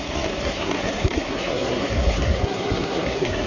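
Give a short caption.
Cured pork, sausage and wax gourd frying in oil in a pan over a camping gas stove: a steady crackling sizzle with fine pops, over an uneven low rumble.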